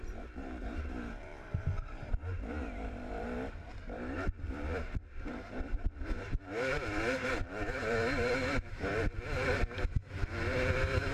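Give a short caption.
Dirt bike engine heard from the bike itself, revving up and down as it accelerates and backs off along a rough off-road track, with many sharp knocks mixed in.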